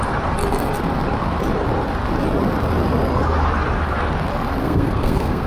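Steady city road traffic heard from a moving bicycle, with wind rumbling on the microphone. A short knock comes about five seconds in.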